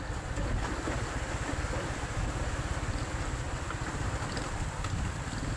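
A small motorcycle engine running while riding along a dirt road, with wind buffeting the microphone.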